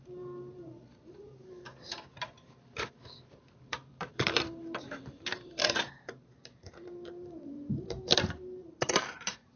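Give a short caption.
Plastic Lego bricks clicking and clattering together as they are handled, in irregular bunches of sharp clacks.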